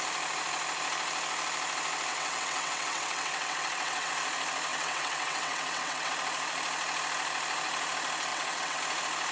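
Fire engine's diesel engine idling steadily close by, an even, unchanging running sound.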